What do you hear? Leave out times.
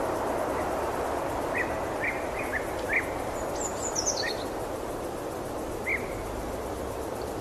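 Forest ambience.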